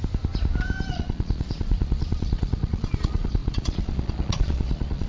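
A small engine idling steadily with a rapid, even pulse.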